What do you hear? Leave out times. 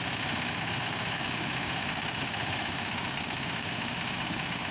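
ZUBR 12 hp walk-behind tractor's single-cylinder diesel engine running steadily under load while its rear rotary tiller churns the soil.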